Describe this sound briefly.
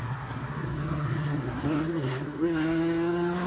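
1998 C5 Corvette's LS1 V8, straight-piped through long-tube headers, a catless X-pipe and no mufflers, pulling hard at full throttle. The loud exhaust note climbs in pitch over several runs cut together, heard from a following car.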